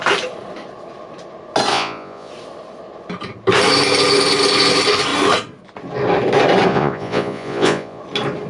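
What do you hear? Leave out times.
Cordless drill boring a hole through the thin steel wall of an oven pan.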